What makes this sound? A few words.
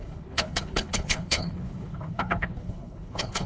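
bottle jack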